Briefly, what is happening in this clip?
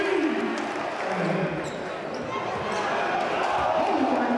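Live game sound in a packed gym: crowd chatter and shouts over a basketball bouncing on the hardwood court.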